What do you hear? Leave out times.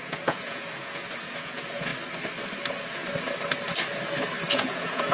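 Cookware clicks and knocks.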